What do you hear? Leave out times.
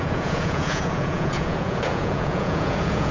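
City bus drawing up and standing at a stop with its engine running, a low steady hum over street traffic.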